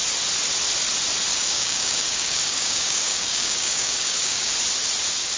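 Prestige pressure cooker letting off steam through its weight valve in a loud, steady hiss that fades a little near the end: the cooker's steam release, the sign that full pressure has been reached and the rice is cooking.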